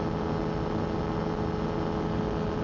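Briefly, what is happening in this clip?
Rotax 582 two-stroke engine of a Beaver RX550 ultralight running at steady power in flight, an even drone with no change in pitch or level.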